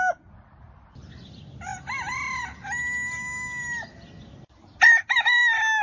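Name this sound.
rooster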